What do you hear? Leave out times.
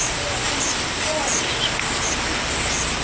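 Outdoor ambience: birds chirping now and then over a steady hiss.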